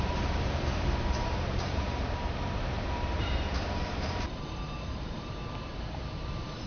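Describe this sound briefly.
Steady low mechanical rumble of construction-site machinery, with a faint steady hum above it.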